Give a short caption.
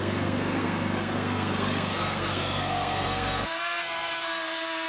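Bench grinder motor running with a buffing wheel, a brass bell pressed against the wheel and rubbing on it as it is polished.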